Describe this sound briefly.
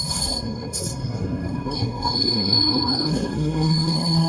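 Electric tram running past close by.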